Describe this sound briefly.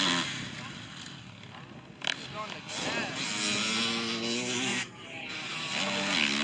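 Motocross dirt bike engines revving hard on a track, the pitch repeatedly climbing and dropping as riders work the throttle and shift through the gears. Several bikes are heard passing and overlapping.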